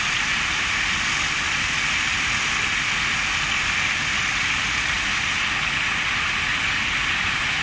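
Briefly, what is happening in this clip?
Small stream flowing and bubbling steadily over its bed.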